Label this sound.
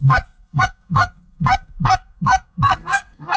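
goose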